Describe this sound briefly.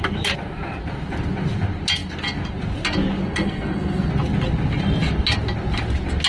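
Scattered sharp metallic clicks and clinks of a spanner working the 13 mm bolts of a truck's clutch pressure plate loose one by one, over a low steady background hum.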